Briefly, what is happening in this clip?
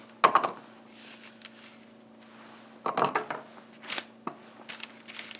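Kitchen handling sounds.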